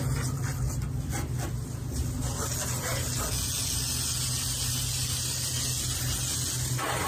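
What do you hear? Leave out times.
Water spraying against a pickup truck's body during a wash: a continuous hiss that swells and fades as the spray moves, over a steady low hum.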